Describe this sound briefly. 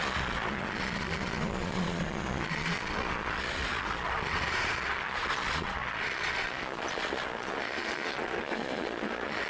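Fat-tyred kick scooter rolling over packed snow.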